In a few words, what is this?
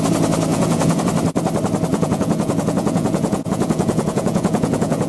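helicopter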